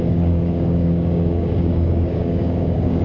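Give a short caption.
Piper Warrior II's four-cylinder Lycoming engine and propeller at full takeoff power, heard from inside the cabin as a loud, steady drone through the takeoff roll and climb.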